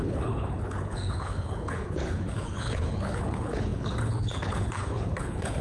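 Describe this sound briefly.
Table tennis balls being struck by paddles and bouncing on tables, a quick irregular series of sharp clicks and pings, over background chatter.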